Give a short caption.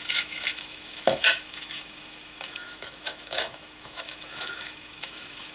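Clicking and clattering of plastic die-cutting plates and thin metal cutting dies being handled and set down on a craft mat.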